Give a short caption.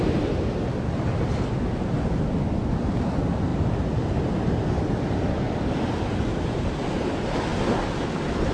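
Sea surf breaking and washing over rocks, a continuous rushing wash that surges louder a few times as waves come in, with wind buffeting the microphone.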